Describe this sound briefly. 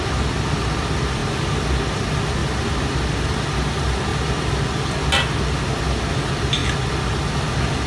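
Thick chili sambal sauce simmering in a steel wok, giving a few scattered sharp pops, over a steady low hum.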